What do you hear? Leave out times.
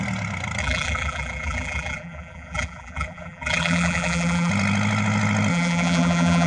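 Kubota L4508DI tractor's diesel engine running under load while its front blade pushes soil.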